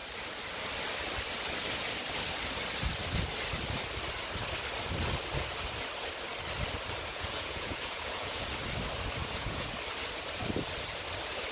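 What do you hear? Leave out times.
Heavy rain pouring down in a steady hiss, with short low rumbles of wind gusting against the microphone now and then.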